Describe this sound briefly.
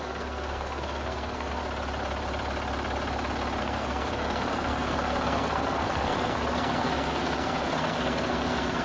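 Scania R142H truck's 14-litre V8 diesel idling steadily.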